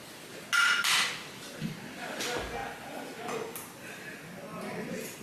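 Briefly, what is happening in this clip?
A film camera being handled at a table.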